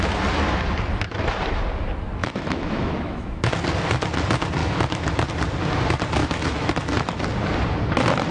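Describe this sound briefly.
Daytime aerial fireworks display: a dense, almost unbroken barrage of shell bursts and crackling bangs.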